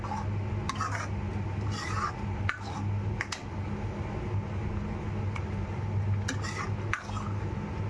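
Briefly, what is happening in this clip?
A spoon stirring thick curry gravy in a metal pan, with irregular clinks and scrapes against the pan's sides and bottom, over a steady low hum.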